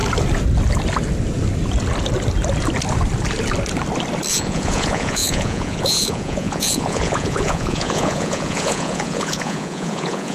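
River water sloshing and lapping around an angler wading in the current, with faint ticks from a spinning reel being cast and wound. Four short, sharp, high sounds come in quick succession around the middle.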